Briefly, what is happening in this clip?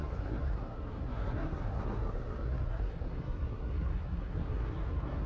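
Wind noise from the airflow rushing over a paraglider pilot's camera microphone in flight in strong wind: a loud, steady rush that is heaviest in the low end.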